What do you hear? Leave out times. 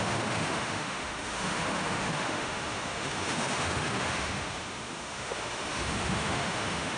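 Small sea waves breaking and washing up a shallow sandy beach.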